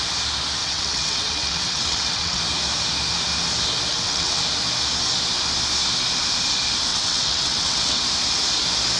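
Steady outdoor background: an even high hiss over a low rumble.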